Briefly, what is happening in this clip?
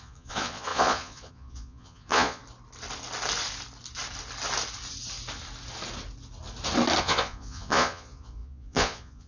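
Plastic bubble wrap being pulled out of a package and crumpled in the hands, a crinkling rustle broken by a dozen or so sharp, irregular snaps.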